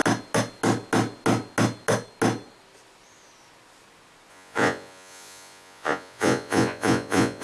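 Small hammer tapping on metal, driving the spline key back into the La Gard 3330 combination lock's drive cam to take out its play. Two runs of quick, even taps, about three a second, with a single tap between them.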